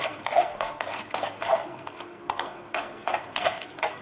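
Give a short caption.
Besan pakora batter with chopped onion and green chillies being mixed by hand in an enamel bowl.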